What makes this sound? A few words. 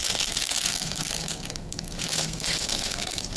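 plastic bag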